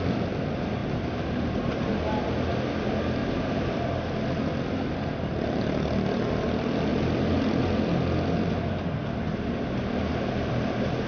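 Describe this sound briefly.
Quarter midget race car engines, small single-cylinder motors, buzzing as the cars lap an indoor dirt oval, the sound swelling and easing as they pass, with echo from the hall.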